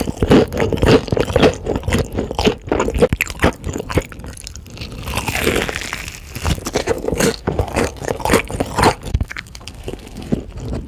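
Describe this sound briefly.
Close-miked ASMR eating of a crispy fried chicken drumstick: loud, irregular crunching bites through the breaded coating, and chewing.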